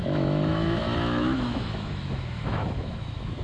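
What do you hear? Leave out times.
Yamaha Exciter 150 underbone motorcycle's single-cylinder engine running under way, with three hard bursts of throttle where the revs climb steeply.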